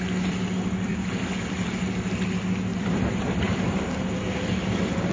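Boat engine running steadily with an even hum, over a wash of wind and sea noise.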